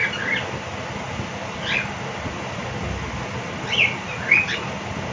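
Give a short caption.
Cockatiel giving short, sharp chirping calls in scattered bursts, several in quick pairs.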